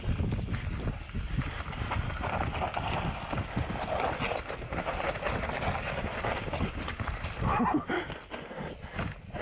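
Mountain bike riding down a steep, rocky dirt trail: tyres crunching over dirt and loose stones while the bike clatters and rattles over the bumps. A short, louder burst about eight seconds in.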